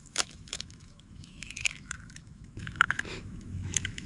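Eggshells cracking and crunching as gloved hands pull eggs apart over a wooden bowl: a few sharp clicks early, then crackly breaks of shell twice.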